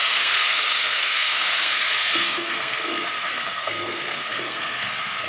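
Ground onion paste sizzling in hot oil with cumin seeds in a kadhai, a loud, even hiss that drops to a softer sizzle about two and a half seconds in as it is stirred with a wooden spatula.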